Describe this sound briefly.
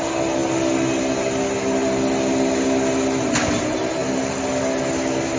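Toilet paper log rewinder running, a steady mechanical hum of rollers and drives with several steady tones.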